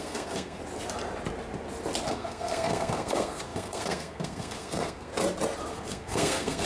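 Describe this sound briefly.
Stanley knife blade slitting packing tape on a cardboard box: a run of short scraping cuts and clicks.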